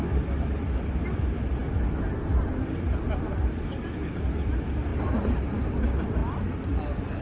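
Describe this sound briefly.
Outdoor city ambience: indistinct chatter of people over a steady low rumble of traffic.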